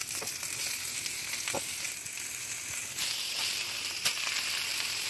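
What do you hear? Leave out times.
Sliced onions, bell peppers and mushrooms sizzling on a hot flat griddle, with the clicks and scrapes of a spatula turning them.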